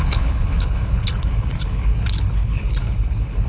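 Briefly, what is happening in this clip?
Someone chewing a dense dark chocolate energy square with sunflower and sesame seeds in it.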